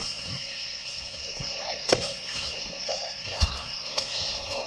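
Steady high-pitched insect chorus, with a few light knocks and footsteps.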